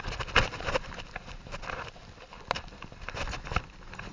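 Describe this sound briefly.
Gravel bike rolling down a rocky dirt road: tyres crunching over stones and the bike rattling with quick irregular knocks over a low rumble.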